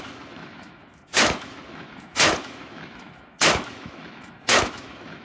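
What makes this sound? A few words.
rifle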